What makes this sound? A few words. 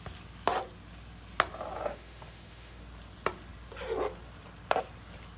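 stir-frying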